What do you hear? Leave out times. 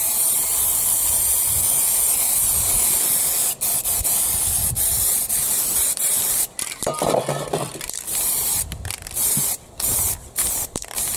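Aerosol spray paint cans hissing onto a paper stencil, in long steady blasts and runs of short spurts, with a few brief knocks between them.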